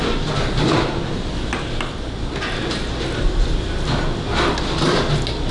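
Irregular knocks of a knife on a wooden cutting board as barbecue meat is cut, over steady background noise.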